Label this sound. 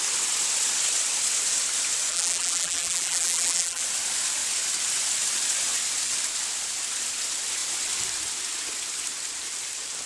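spring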